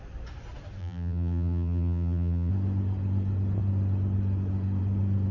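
Steady low engine hum of a motor vehicle that sets in about half a second in, grows louder and holds at one pitch, over street traffic noise.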